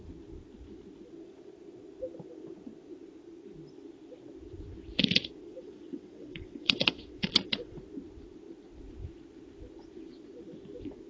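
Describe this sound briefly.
Greater sage-grouse males displaying on a lek: scattered sharp pops from the strutting males' air sacs.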